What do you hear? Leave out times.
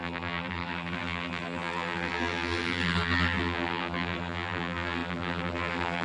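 Road traffic: a steady din of passing vehicles, with an engine hum and several slow swells as vehicles go by.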